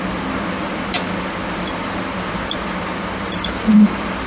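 Computer mouse buttons clicking: about seven short, sharp clicks, including two quick double clicks in the second half, over a steady faint hiss.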